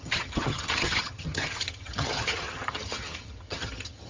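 A door being opened and footsteps going out, with scattered knocks, clicks and the rustle of a nylon jacket.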